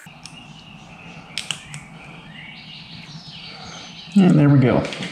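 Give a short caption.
Hand wire stripper/crimper clicking and snipping on small-gauge wire, a string of sharp separate clicks as the old connector is cut off and insulated crimp terminals are pressed on, with light rattling of small parts on the bench.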